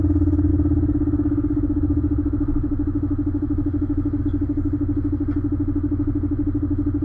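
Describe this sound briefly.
A container truck's diesel engine running steadily at low speed, picked up by a camera mounted on the cab.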